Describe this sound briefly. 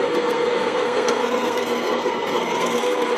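Drill press running with a steady hum, spindle speed turned up for a small drill bit that is drilling into a blind dowel pin.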